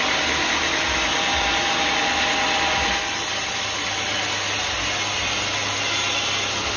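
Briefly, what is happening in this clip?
Sawmill band saw running and cutting lengthwise through an acacia log.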